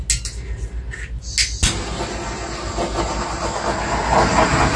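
Handheld torch lit with a sharp click about one and a half seconds in, then its flame hissing steadily and slowly growing louder, used to pop air bubbles in a freshly poured acrylic painting.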